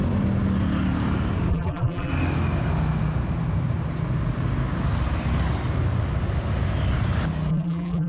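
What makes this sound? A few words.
motorcycle traffic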